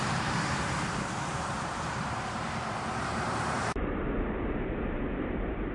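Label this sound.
traffic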